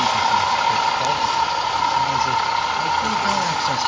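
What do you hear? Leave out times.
Model garden-railway trains running on metal track: a steady ringing hum of wheels on rails that slowly fades.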